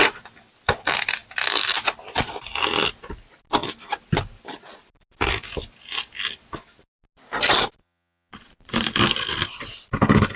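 Scissors cutting a diamond painting canvas, and the stiff canvas and its backing paper crinkling and rustling as they are handled, in short irregular bursts with quiet gaps between.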